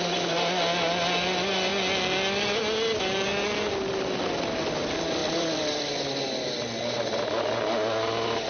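TM K9C 125 cc two-stroke shifter kart engine running hard on track, heard from the driver's seat, its pitch wavering up and down with the throttle and sagging over the last few seconds.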